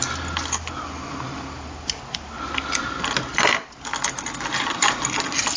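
Metal clinking and jingling of an old brass padlock and its brass chain being handled, freshly picked open with the pick tools still in the keyway. Scattered small clicks, the loudest clink about three and a half seconds in and a quick run of clicks near the end.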